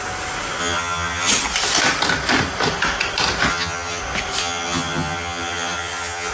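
A run of light, sharp clicks and knocks on a workbench as a mains plug and switch are worked to reconnect power to an opened TV, the first click the loudest; two fainter knocks follow near the end.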